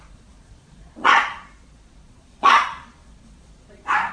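A dog barking: single barks about a second and a half apart, then two in quick succession near the end.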